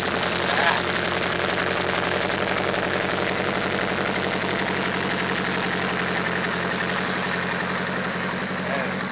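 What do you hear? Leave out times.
A 1982 Honda Gold Wing's flat-four engine idling steadily.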